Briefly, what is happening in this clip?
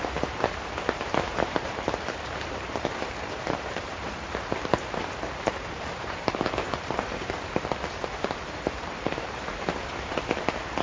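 Heavy rain falling on a tarp overhead: a steady hiss packed with many close, sharp drop hits.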